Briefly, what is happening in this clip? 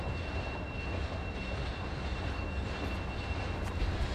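Amtrak passenger train rolling past with a steady low rumble and a thin, high wheel squeal.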